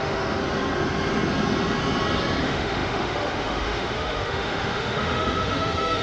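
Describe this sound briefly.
Airliner engines running at a loud, steady level: a dense rushing noise with several whining tones.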